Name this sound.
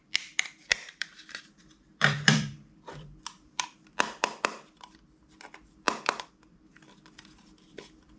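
slime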